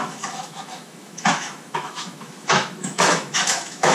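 Cardboard boxes and packaged parts being handled: light rustling with a handful of sharp knocks and clicks, most of them in the second half.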